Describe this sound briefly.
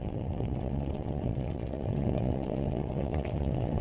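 Mountain bike riding over a gravel track: tyres crunching on loose stones and the bike rattling over bumps, under a continuous rumble of wind on the microphone that swells and eases with speed.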